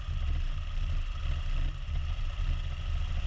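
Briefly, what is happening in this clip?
Rotax Max Junior kart's 125 cc two-stroke engine running on track, heard onboard under a heavy low rumble.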